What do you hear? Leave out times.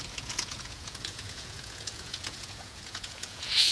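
Sleet and rain pattering on a small boat's cabin top, with scattered sharp ticks and a few clusters of louder, high-pitched pattering.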